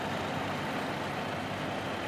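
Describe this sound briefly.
Engines of several vintage farm tractors running at low speed as they pass one after another. The sound is steady and loud throughout.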